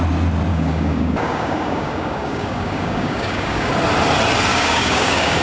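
Vintage car engine running steadily with a low hum as the car drives close by, cutting off suddenly just under one and a half seconds in. Then general street traffic noise that swells from about three and a half seconds in as more classic cars approach.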